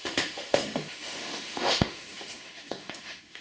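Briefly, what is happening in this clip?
A man's voice, not clear words, with several sharp knocks and clatters.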